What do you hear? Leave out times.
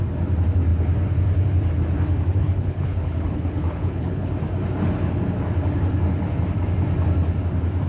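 EMD GT26CW diesel locomotive's V16 two-stroke engine working under load as the train accelerates, a steady heavy low hum heard from on board just behind the locomotive, along with the train's wheels running on the rails.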